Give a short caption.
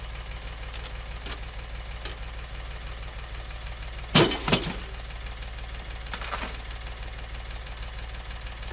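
David Brown tractor engine idling steadily.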